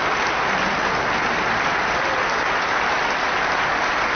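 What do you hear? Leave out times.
A large audience applauding steadily.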